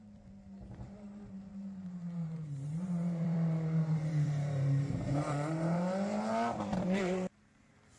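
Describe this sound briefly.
Rally car engine at full throttle on a stage, its note rising and falling with gear changes and lifts as the car comes closer.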